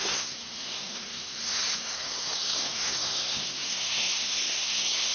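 Dry harvested rice straw rustling as a cut sheaf of rice stalks is handled, in a few short rustles over a steady hiss.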